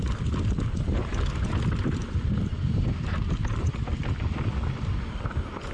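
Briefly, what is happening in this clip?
Mountain bike descending a rough trail: steady wind rush on the microphone mixed with the continuous clatter and knocking of the bike over rocks and roots.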